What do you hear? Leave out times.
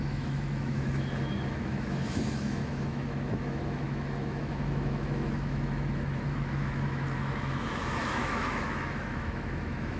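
Engine and road noise heard from inside a moving bus: a steady low engine drone under the rush of tyres and traffic.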